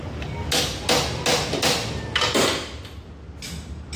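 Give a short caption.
Oxy-fuel cutting torch cutting through a steel truck chassis frame: a steady rushing hiss that comes and goes, broken by many loud, sharp cracks and pops at irregular intervals.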